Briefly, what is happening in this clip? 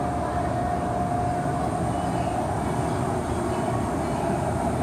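CNC turret punch press standing powered up and running without punching: a steady, loud mechanical hum with a constant mid-pitched whine. A few faint clicks come through it.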